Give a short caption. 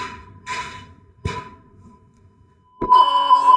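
TV colour-bars test tone.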